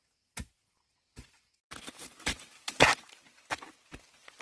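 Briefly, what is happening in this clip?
A digging tool striking and scraping into the earth at the base of a bamboo shoot.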